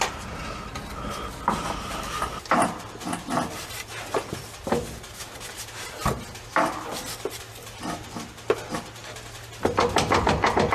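Metal clinks and knocks from handling a pickup's driveshaft and its fittings, then a fast, even clatter of about ten knocks a second for the last few seconds.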